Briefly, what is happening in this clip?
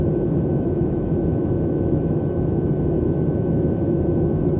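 Steady in-flight cabin drone of a Boeing 737-700: the CFM56-7B turbofans and airflow.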